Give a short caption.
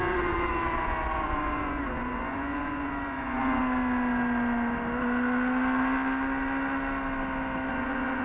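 Sport motorcycle engine at racing speed, heard from on board with wind rush on the microphone.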